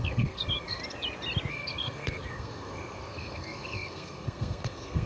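Wild birds singing, a mix of quick chirps and warbling phrases, with a few sharp clicks, the loudest about two seconds in, and a low wind rumble on the microphone near the end.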